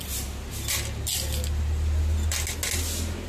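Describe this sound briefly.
Whole coffee beans scooped with a metal spoon and tipped into a cup on a kitchen scale, giving scattered sharp clicks and rattles of beans and spoon.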